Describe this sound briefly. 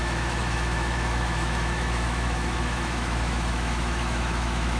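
Belarus MTZ 820 tractor's four-cylinder diesel engine running steadily under load while pulling a disc plough through a field, heard from the driver's seat.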